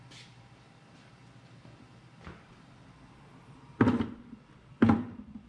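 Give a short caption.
Mild steel plasma-table slats being lifted out of the water table: scattered light metal clinks and knocks over a steady low hum.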